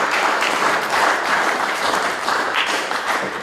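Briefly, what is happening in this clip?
Audience applause.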